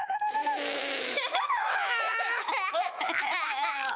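A young boy laughing hard: a held high squeal at the start, then high-pitched peals of giggling laughter.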